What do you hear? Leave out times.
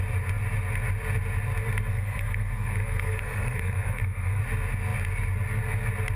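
An engine running steadily with a constant low drone and no change in speed.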